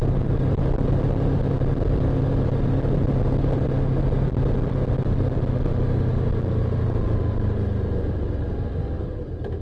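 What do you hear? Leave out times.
Honda VFR800X Crossrunner's V4 engine running at road speed, mixed with wind and road noise on the bike-mounted camera's microphone.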